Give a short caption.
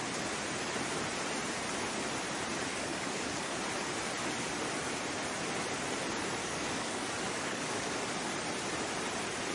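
Steady, even rushing-water noise, like a waterfall or continuous surf, with no rise and fall of separate waves.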